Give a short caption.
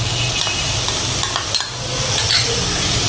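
Onions and ground ginger-garlic-green chili paste sizzling in oil in a kadai (wok) while a spatula stirs them, scraping and clicking against the pan a few times.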